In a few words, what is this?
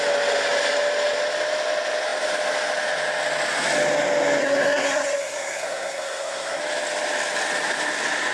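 4x4 engine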